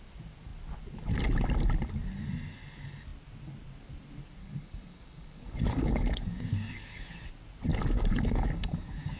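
Scuba diver breathing underwater through a regulator: three breaths, each a loud rush of exhaled bubbles followed by a hissing inhale through the demand valve.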